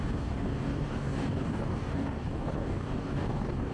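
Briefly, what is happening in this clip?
Speedboat under way at speed: a steady engine drone mixed with rushing water and wind buffeting the microphone.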